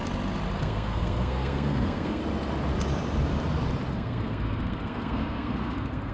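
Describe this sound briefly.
A motor vehicle going by on the street.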